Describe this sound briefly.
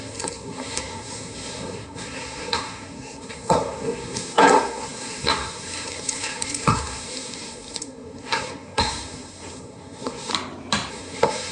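Rolling pin knocking and clacking against a hard stone countertop as pizza dough is rolled out: irregular knocks.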